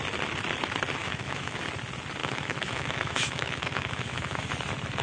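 Steady rain falling, a dense patter of drops throughout.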